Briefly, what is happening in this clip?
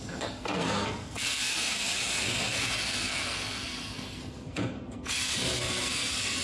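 Magnetic sheet metal brake in a bending cycle.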